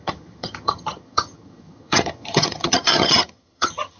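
Hard plastic bathroom-accessory pieces clicking and knocking as they are handled in their box, with a louder stretch of clattering and scraping about one and a half to three seconds in.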